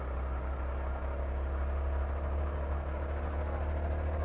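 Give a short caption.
Rental go-kart's small engine running hard, heard from the driver's seat.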